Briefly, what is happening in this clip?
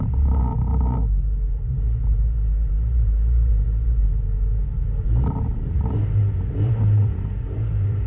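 Car engine heard from inside the cabin.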